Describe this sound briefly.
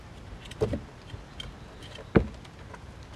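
Hens pecking and stepping on a plywood coop ramp strewn with grain: four irregular sharp knocks on the wood.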